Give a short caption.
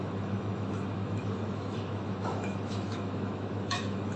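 A metal spoon clinking and scraping against a stainless steel bowl while chickpea chaat is tossed and mixed.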